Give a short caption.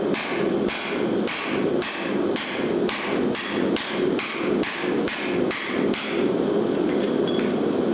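Steady roar of the forge throughout.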